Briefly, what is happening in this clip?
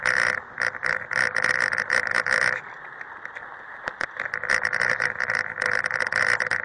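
Off-road powerbike running over a rough, stony dirt track, heard from a camera mounted on it.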